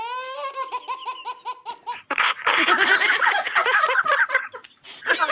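A baby laughing in quick repeated high-pitched giggles. A little over two seconds in, it gives way to two adults laughing together, louder and fuller.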